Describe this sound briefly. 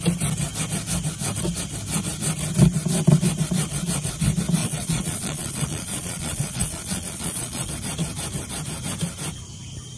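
Fresh coconut flesh grated by hand on a wooden grater board studded with small pins: fast, rhythmic rasping strokes, which break off briefly a few times.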